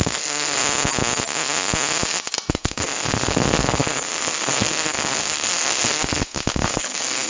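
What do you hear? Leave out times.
Wire-feed (MIG) welding on a steel frame.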